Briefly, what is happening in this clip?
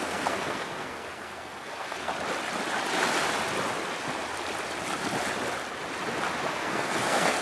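Small sea waves washing up onto a sandy beach.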